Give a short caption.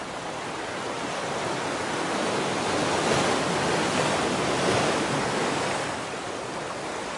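Ocean surf washing on the shore.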